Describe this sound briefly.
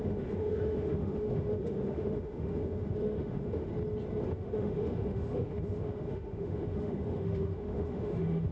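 Cabin noise of a Boeing 737-700 taxiing after landing: its CFM56 engines running at low power with a steady tone over a low rumble from the landing gear rolling on the pavement.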